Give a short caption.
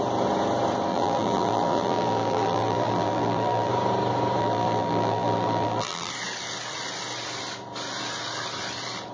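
An air compressor hums steadily.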